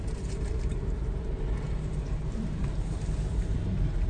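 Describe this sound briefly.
Steady low hum inside a car cabin.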